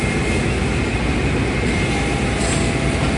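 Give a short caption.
Steady low rumble of a vehicle's engine and road noise, heard from a vehicle on the road.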